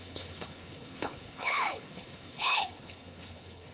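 Two short, high-pitched wordless yells from a child, each rising and then falling, about a second apart, with a few light clicks in between.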